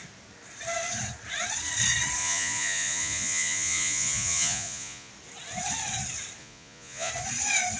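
Electric drive motors and plastic gearing of a Mould King 17036 brick-built RC backhoe loader whining as it drives slowly back and forth in about five short spurts, the pitch rising and falling with speed.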